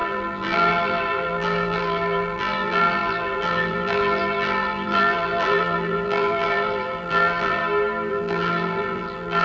Noon bells at Domske namesti in Litomerice. A spring soundscape in the centre of a small historical town.
jiri lindovsky